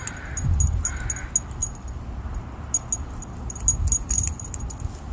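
A crow cawing three times, a little under a second apart. This is followed by scattered light metallic jingles from the dog's collar tags and leash clip as it moves.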